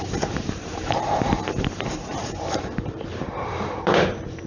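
Felt whiteboard duster rubbing over a whiteboard in quick strokes as a diagram is wiped off, then a single short loud thump about four seconds in.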